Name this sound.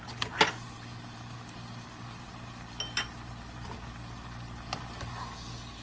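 stir-fry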